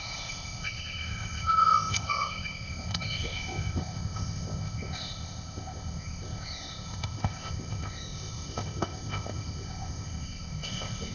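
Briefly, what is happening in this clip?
Birds calling outdoors: many short falling chirps repeat over a steady high buzz.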